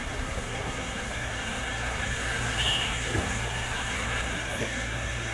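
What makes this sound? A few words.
diesel engine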